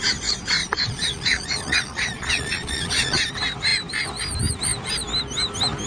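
Rhythmic squeaking, about two to three wavering squeaks a second, from a wet object being scrubbed by hand with a soapy sponge.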